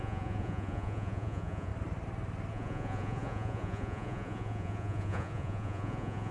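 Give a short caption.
Busy street ambience: a steady low rumble of motorbike and other vehicle traffic with scattered voices of passers-by, under a wavering steady hum.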